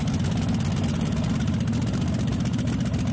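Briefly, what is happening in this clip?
Supercharged V8 of a vintage front-engine dragster running at a steady idle through its open headers.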